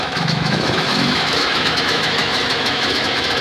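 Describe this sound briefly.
Rys 440 snowmobile's two-stroke engine running steadily, just started by pull cord.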